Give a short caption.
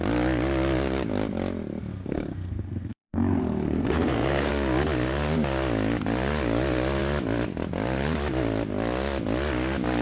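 Quad ATV engine heard from the rider's seat.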